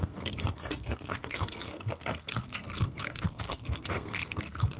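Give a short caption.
Close-miked chewing of whole steamed squid, a dense run of small mouth clicks that does not stop.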